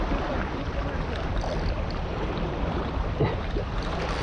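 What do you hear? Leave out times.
Steady rush of wind and open-sea water around a small boat.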